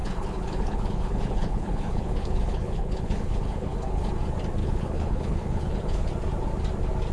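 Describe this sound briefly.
Passenger ship's engine running steadily: a loud, even low drone heard on board.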